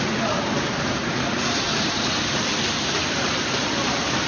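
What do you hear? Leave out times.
Square-bottom paper bag making machine running steadily: a continuous mechanical noise with a low hum underneath.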